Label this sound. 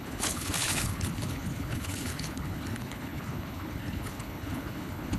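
coffee packet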